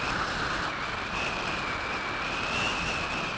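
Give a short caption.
In-flight noise from a Parkzone Radian RC glider's onboard camera.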